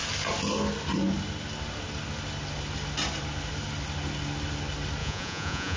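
Steel lid clanking down onto a steel kadai twice in quick succession about half a second in, with a lighter clink a couple of seconds later, over a steady low hum.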